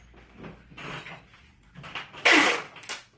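Handling noises from fitting a canvas into a picture frame: a few faint clicks early on, then one short, loud scrape or rustle a little under two and a half seconds in.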